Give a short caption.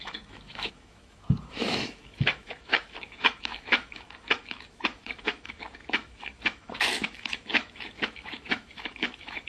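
Close-miked mouth sounds of eating sliced fatty beef.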